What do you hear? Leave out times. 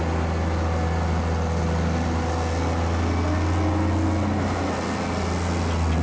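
Diesel engine of a Hyundai 290LC-3 crawler excavator running under working load while it digs sand and swings, its low drone rising and falling as the hydraulics take load.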